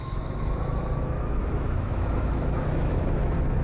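Yamaha motor scooter running steadily under way, its engine hum mixed with heavy wind and road noise on the camera microphone.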